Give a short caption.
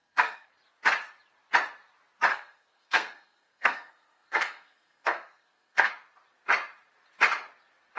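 Hammer blows on old wooden roof boards.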